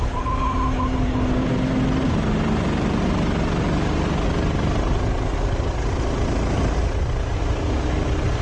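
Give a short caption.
Sodi RT8 rental kart's engine running at racing speed on track, its pitch slowly rising and falling with the throttle, under a steady rush of wind on the onboard microphone.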